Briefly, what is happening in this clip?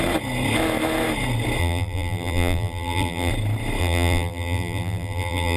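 ATV engine heard from a camera mounted on the machine, running hard over sand, its pitch climbing and dropping again and again as the throttle is opened and eased off.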